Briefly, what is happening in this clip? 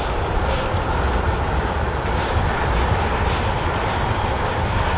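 Freight train of railroad tank cars rolling steadily past: a continuous rumble of steel wheels on rail, with faint irregular wheel clicks.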